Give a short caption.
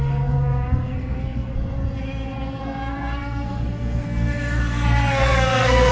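Twin 2200 kV brushless motors and propellers on a Ritewing Nano Drak 28 RC flying wing whining overhead. The pitch swings up and down again and again as the plane passes and the throttle changes.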